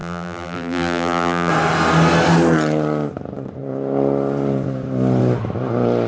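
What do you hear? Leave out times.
Rally car engines revving hard on a stage.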